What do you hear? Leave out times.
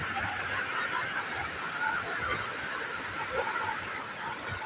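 Small rocky stream burbling and rushing over stones, a faint, steady water sound.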